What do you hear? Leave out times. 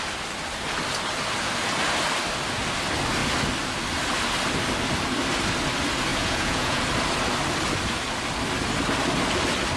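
Strong wind buffeting the microphone over the steady rush of breaking waves and white water around a sailboat in rough, building seas.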